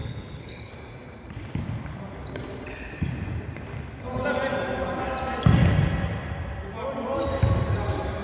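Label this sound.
futsal game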